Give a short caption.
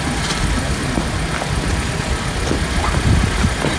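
Strong wind buffeting the microphone, a steady uneven low rumble, with a few light taps and scuffs of shoes on asphalt.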